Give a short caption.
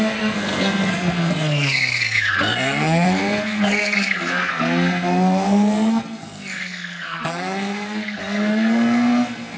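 Rally car engine revving hard and dropping back again and again as the car slides around cones, with tyre squeal from the sliding tyres.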